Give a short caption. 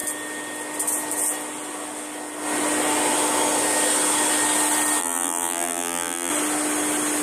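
Kirby G7 Ultimate vacuum cleaner running with its hose and floor tool, a steady motor whine over rushing suction. The level rises and falls in long stretches as the tool is worked across a mat.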